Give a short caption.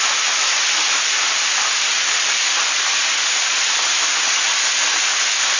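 Waterfall spilling down a rock face and splashing onto the ledges and pool below: a steady, even hiss of falling water.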